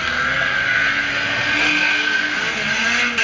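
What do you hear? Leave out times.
Banger race car engines running hard and revving, the engine note climbing and dropping again several times as the cars accelerate and lift off. Occasional knocks and bangs of cars hitting each other and tyre noise on the dirt track come through.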